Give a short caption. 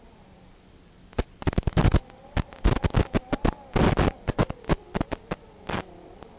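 Crackling bursts of static over a steady hum and hiss from an analog FPV video link's audio channel.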